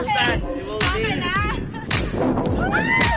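Wind buffeting the phone's microphone with a low rumble and several heavy thumps, mixed with high voices laughing and calling out.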